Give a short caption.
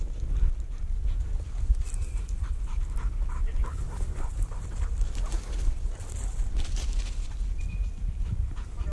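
Footsteps and rustling through dry brush and undergrowth on the move, with a steady low rumble of wind or handling on the microphone.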